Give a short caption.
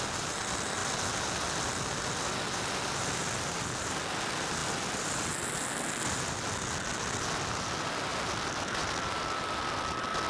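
Rushing wind over a model plane's nose-mounted camera with the steady whine of the twin motors and propellers.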